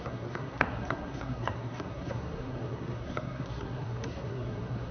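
Chef's knife chopping an onion on a plastic cutting board: quick knocks of the blade on the board, about three a second for the first couple of seconds, then fewer and more spaced out. A steady low hum runs underneath.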